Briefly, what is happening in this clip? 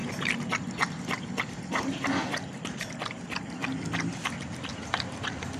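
Dog eating noodle soup from a plastic bowl.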